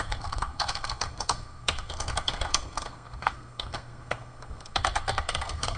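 Typing on a computer keyboard: quick runs of keystrokes, easing off briefly a little past halfway, over a faint steady low hum.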